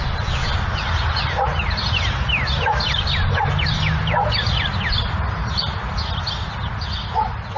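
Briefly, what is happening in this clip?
Animal-like chirping.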